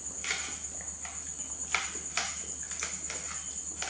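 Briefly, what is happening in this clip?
Close-miked noodle eating.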